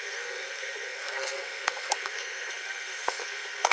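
A repair pick working along the edge of an iPad Pro's frame: a steady hiss with a few small sharp ticks of the tool about two seconds in and again near the end.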